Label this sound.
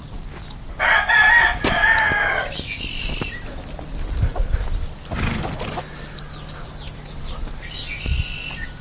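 rooster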